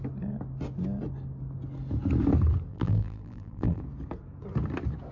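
A power cable and its plastic plug are handled and pushed into the socket of an electric dirt-bike battery charger, giving scattered clicks and knocks. A loud rough rumble comes a little over one and a half seconds in, and a low steady hum stops at about the same time.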